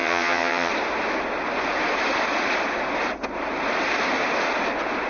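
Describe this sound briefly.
Fast floodwater torrent rushing steadily through a street.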